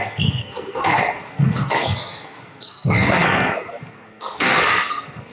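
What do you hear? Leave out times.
Squash rally.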